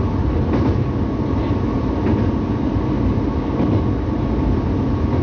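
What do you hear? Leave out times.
Diesel railcar running at speed on single track: a steady engine and running drone with the wheels clicking irregularly over rail joints.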